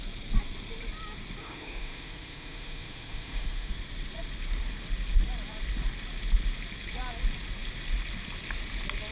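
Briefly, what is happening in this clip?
Steady, fairly quiet hiss of water spraying down from an overhead sprinkler, with faint distant voices.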